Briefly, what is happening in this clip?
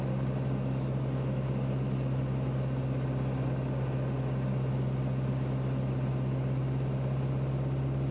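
Light aircraft's piston engine and propeller droning steadily, heard from inside the cabin during landing and roll-out.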